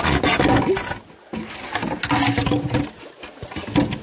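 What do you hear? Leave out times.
Rhythmic rasping strokes in several long runs, broken by short pauses.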